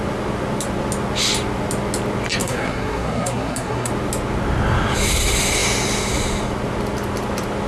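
Scattered faint computer-mouse clicks over a low steady hum. About four and a half seconds in comes a breath out through the nose lasting about a second and a half.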